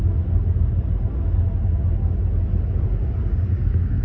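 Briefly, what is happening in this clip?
Freight train passing at a distance: a steady low rumble of the cars rolling on the rails.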